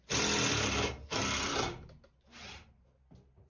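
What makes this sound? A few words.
power drill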